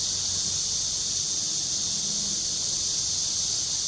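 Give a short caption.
A steady, high-pitched insect chorus, a continuous shrill drone of the kind tropical forest insects make.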